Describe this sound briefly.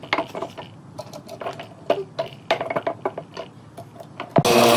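Hollow-chisel mortiser's electric motor running, louder each time the chisel and auger are plunged into the wooden block to cut a square mortise.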